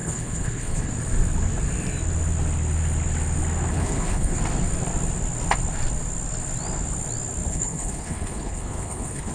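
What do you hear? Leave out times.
Insects buzz steadily at a high pitch.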